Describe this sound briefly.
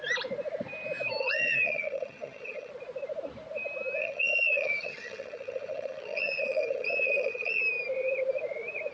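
Male black grouse lekking: a continuous rolling, bubbling chorus from several birds. Shorter, higher sliding bird calls come and go over it.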